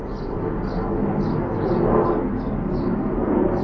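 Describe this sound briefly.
Outdoor ambience.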